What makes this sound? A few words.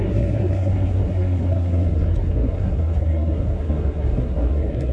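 vehicle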